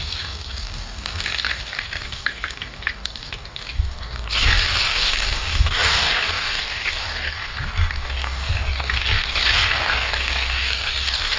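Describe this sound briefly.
Whole eggplants frying in hot oil in a wide iron pan over a wood fire.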